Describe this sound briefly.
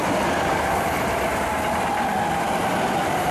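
An electric commuter train running close by with loud wheel and running noise, and a motor whine that falls steadily in pitch.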